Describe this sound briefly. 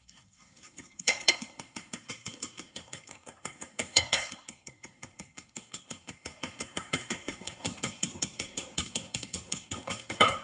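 A metal fork whisking eggs and water into egg wash in a glass pie dish.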